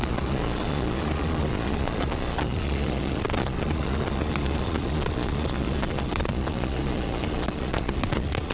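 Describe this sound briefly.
Kawasaki Ninja motorcycle engine running at road speed, mixed with heavy wind rush on the microphone.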